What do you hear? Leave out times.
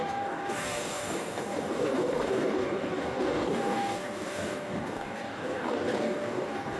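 A passenger train's stainless-steel coaches passing at close range, loud, the wheels clattering over the rail joints in repeated surges.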